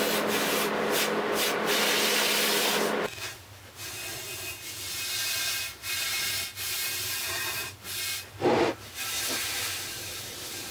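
Hand sanding painted sheet-metal panels with a round abrasive disc held under the palm: repeated rubbing strokes with short breaks between them, one stroke louder about three-quarters of the way through.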